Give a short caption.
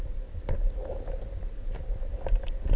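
Underwater sound picked up by a submerged camera.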